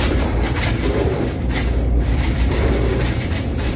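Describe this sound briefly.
Coarse steak seasoning being shaken from a bottle onto a raw beef chuck roast: a string of short, gritty shakes at irregular intervals, over a steady low hum.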